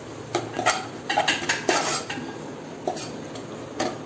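A steel spoon stirring chopped tomatoes into a thick masala in a saucepan, scraping and knocking against the pan in short, irregular strokes.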